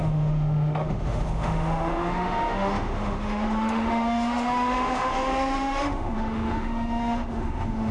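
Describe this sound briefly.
In-car sound of a Honda S2000 race car's four-cylinder engine at racing speed over steady wind and road noise.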